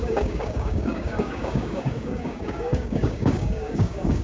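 Passenger train coaches running at speed, heard from an open doorway: a steady low rumble of wheels on track with irregular clattering knocks over rail joints.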